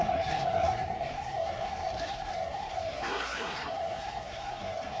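Emergency vehicle siren sounding a repeating falling sweep, each cycle jumping up and sliding down, about two a second. About three seconds in, a second, higher tone swoops up and down briefly over it.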